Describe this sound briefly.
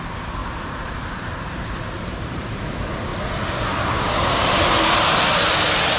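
Road traffic.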